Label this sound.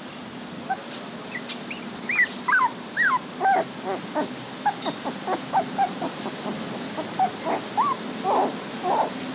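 puppy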